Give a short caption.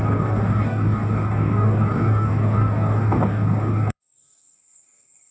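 Steady road and engine noise inside a car at highway speed, with a constant low hum.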